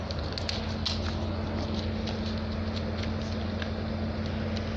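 A steady low hum, like a motor or fan running, with a few sharp clicks and ticks, the loudest about a second in.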